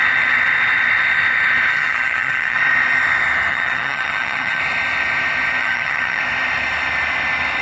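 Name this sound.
model train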